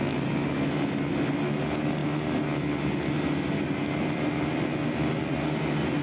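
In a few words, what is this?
motorcycle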